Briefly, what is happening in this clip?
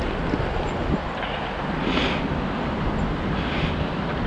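Wind rumbling on the microphone of a camera riding on a moving bicycle.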